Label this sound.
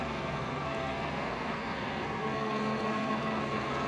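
tractor engine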